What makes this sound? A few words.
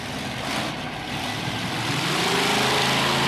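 monster truck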